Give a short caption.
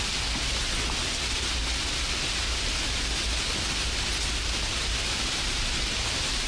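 Steady, even hiss with a low rumble underneath, unchanging throughout.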